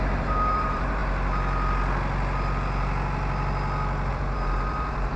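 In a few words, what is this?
reversing alarm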